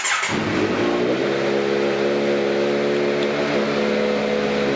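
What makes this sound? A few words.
motorcycle engine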